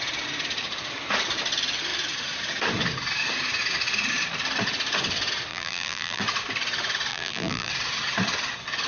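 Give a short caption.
A radio-controlled toy car's motor whirring in short bursts as it is driven on grass, with a few sharp knocks.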